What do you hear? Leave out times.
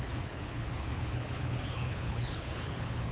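Outdoor street ambience.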